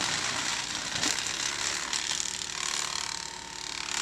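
Tractor-mounted flail hedge cutter chopping through dry hedge branches: a dense, continuous crackling and crunching of spinning blades over the Claas tractor's engine running underneath.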